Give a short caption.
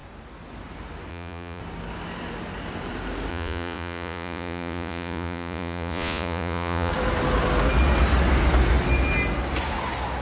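A heavy tanker truck drives along a city street.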